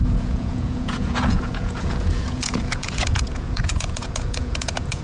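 Rattling and a fast run of sharp clicks, several a second from about two and a half seconds in, as a big blue crab clinging to a ring crab net is shaken to make it let go, over a low rumble.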